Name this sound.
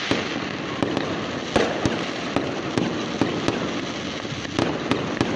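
fireworks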